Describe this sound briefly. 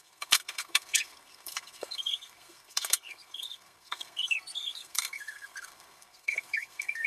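Sped-up audio of hobby-horse halters and lead ropes being handled: quick rustling and clicks with short, high chirp-like squeaks.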